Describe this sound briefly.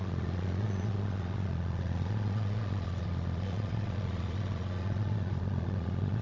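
Riding lawn tractor engine running steadily under way at a constant throttle, a continuous low drone.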